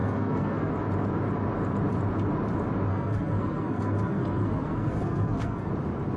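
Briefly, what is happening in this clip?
Steady road and engine noise inside a moving car's cabin, with a faint steady tone running through it.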